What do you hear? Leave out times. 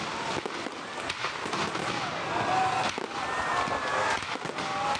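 Fireworks display: aerial shells bursting in rapid succession, many sharp bangs and crackles close together.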